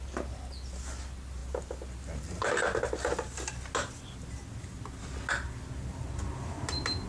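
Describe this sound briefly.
Desk fan being handled and switched on: clicks and knocks.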